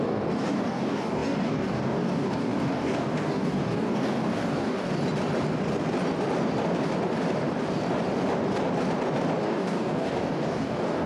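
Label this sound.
elevated train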